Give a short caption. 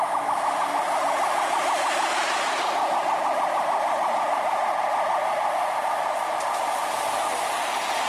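Fire engine's yelp siren sounding in a rapid warble, over the hiss of tyres on a wet road; it grows a little fainter as the truck moves away.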